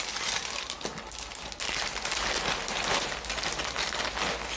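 Clear plastic packaging bag crinkling as it is handled and opened to get parts out, a dense run of fine crackles that grows busier about two seconds in.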